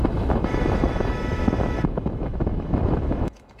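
Wind buffeting the microphone and road noise from a vehicle moving at highway speed, loud and rough, with a brief steady high whine for about a second near the start; the noise cuts off abruptly shortly before the end.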